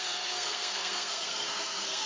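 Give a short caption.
Power miter saw cutting through a wooden board: a loud, steady saw noise that starts and stops abruptly.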